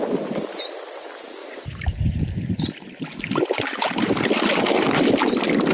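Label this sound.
water splashing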